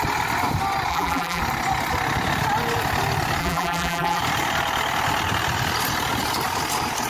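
Yanmar YM 557 tractor's diesel engine running steadily while pulling a disc plough.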